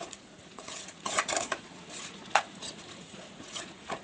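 A spoon scraping and clinking against a pan while prawns are stirred and fried, in short irregular strokes with a quick cluster about a second in.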